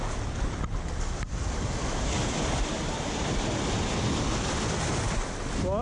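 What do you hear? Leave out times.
Ocean surf washing in shallow water at the shoreline, a small wave breaking and foam rushing around, with wind buffeting the microphone.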